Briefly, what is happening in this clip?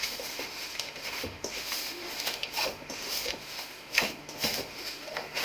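Whole-wheat pizza dough being kneaded by hand in a stainless steel bowl.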